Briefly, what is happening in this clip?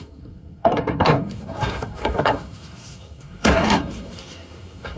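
Knocks, clicks and rattles of a draft inducer motor and its hose being handled and fitted in a furnace cabinet by gloved hands.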